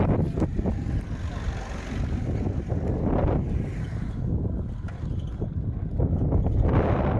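Wind rumbling on the microphone of a moving bicycle, mixed with the engine of a tractor on the road, with three louder swells of noise.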